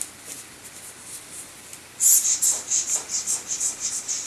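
Squeeze bottle of powder dry shampoo puffing out powder: a quick run of short hissy puffs, about four a second, lasting about two seconds. Before it come soft rustles of fingers parting hair, and a single sharp click near the end.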